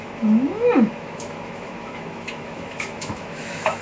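A woman's appreciative 'mmm' as she tastes spicy food, one short hum sliding up and then back down in pitch, followed by a few faint light clicks.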